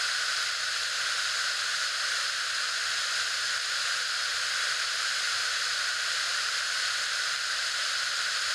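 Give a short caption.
Waterfall swollen with high water, pouring over rock ledges in a loud, steady hissing rush with little low rumble.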